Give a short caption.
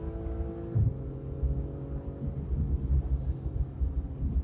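Porsche 991 RS's naturally aspirated flat-six heard from inside the cabin.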